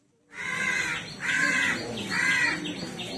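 A crow cawing three times, harsh calls under a second apart, starting about half a second in, with smaller birds chirping faintly behind.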